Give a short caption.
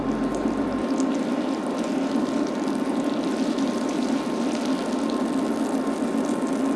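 Melted butter sizzling and frothing in a hot skillet, a steady crackling hiss.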